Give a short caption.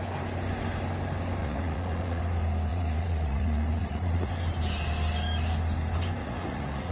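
Diesel engine of a Caterpillar E200B tracked excavator running steadily while it digs and swings.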